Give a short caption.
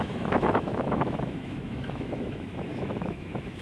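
Road noise and wind from a moving vehicle in traffic.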